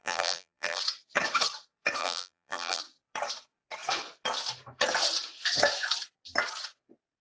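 Metal spoon scraping tomato sauce out of a steel pot into a mesh sieve, in a run of about ten short scrapes with sudden gaps between them. It is heard through video-call audio.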